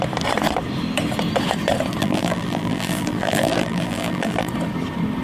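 A spatula scraping and clicking against the metal camping pot as a fried bannock flatbread is lifted out, in a string of short, irregular scrapes and taps over the steady hiss of a small gas camping stove burner.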